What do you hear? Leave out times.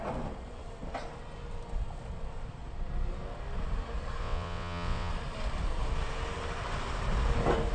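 Cat 340F hydraulic excavator's diesel engine running under load.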